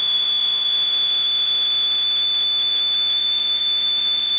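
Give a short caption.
A steady, high-pitched whistling tone that creeps slowly upward in pitch, over a constant hiss.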